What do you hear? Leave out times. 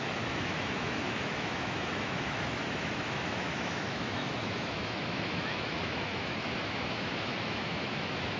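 Fast mountain river rushing over boulders in white water: a steady, unbroken rush of water.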